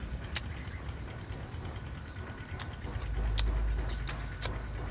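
Close-up chewing of crunchy star gooseberries: a handful of sharp, crisp crunches spread over the few seconds. Under them, a low rumble swells for about a second past the middle.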